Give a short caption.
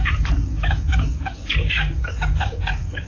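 Yellow bittern chicks calling from the nest as they beg to be fed: a rapid, clicking chatter. A steady, high-pitched pulsing buzz runs behind it.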